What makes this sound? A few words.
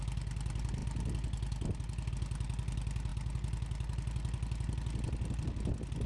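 motorcycle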